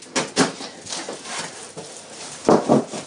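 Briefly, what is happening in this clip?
Large cardboard shipping box being opened by hand: cardboard flaps rustling and scraping as they are pulled back.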